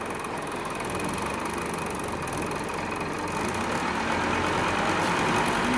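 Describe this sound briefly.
Scania N230UD double-decker bus's diesel engine idling while stopped.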